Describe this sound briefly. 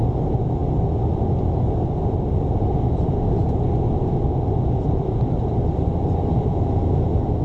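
Steady cabin noise inside a Bombardier Dash 8 Q400 twin-turboprop descending on approach with its landing gear down: a constant low rumble of engines, propellers and airflow.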